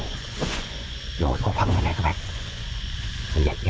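A man's voice in a few short phrases, about one and a half seconds in and again near the end, over a steady low rumble of wind on the microphone.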